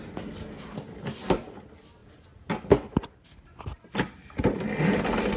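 Razor electric go-kart driving on a concrete floor: its electric motor whirs and the frame gives scattered knocks and rattles. The running sound gets louder near the end as the kart picks up speed.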